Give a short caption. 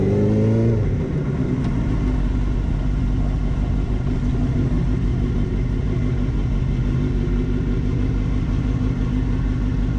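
Racing motorcycle engine heard from onboard at speed.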